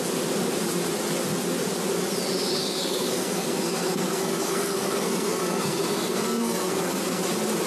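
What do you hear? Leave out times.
Honeybee colony buzzing steadily around the hive, a dense hum of many bees in flight.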